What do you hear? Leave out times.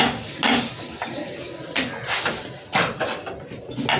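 Kitchen utensils clinking and knocking.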